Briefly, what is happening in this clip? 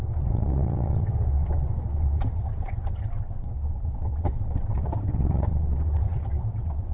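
First-generation Subaru Forester's flat-four engine, heard from inside the cab, running with a low rumble while down on power: a failed coil pack has cut two of its cylinders.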